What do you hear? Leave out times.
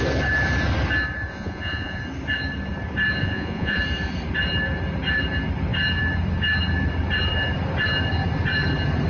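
Amtrak GE P42DC Genesis diesel locomotive pulling out and passing close by.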